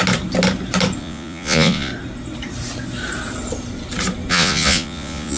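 Irregular sharp clicks and light knocks in a pet turtle's aquarium, about nine spread unevenly, with a cluster near the end, over a low steady hum.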